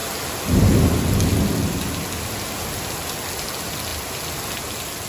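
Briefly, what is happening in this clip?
Torrential downpour hissing steadily, with rolls of thunder.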